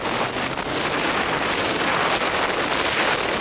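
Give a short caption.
Heavy wind buffeting on a helmet-mounted camera's microphone while riding a motorcycle at speed.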